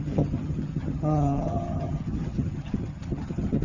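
Small clicks and knocks of a plastic dropper being handled against a drinking glass of water, used to draw up the water, with a brief low hum a little over a second in.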